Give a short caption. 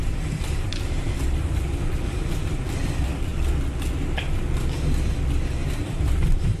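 Steady, gusty rumble of wind on the microphone and tyre noise from a bicycle riding along a trail.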